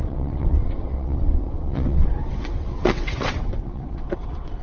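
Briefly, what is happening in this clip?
Steady road and engine noise of a car driving on a highway, heard from inside the car, with a few sharp clicks along the way.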